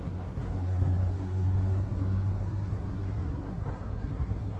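A vehicle engine running, a low steady hum that swells about a second in and eases off after two and a half seconds.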